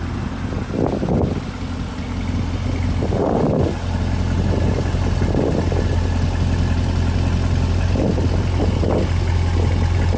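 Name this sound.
car engine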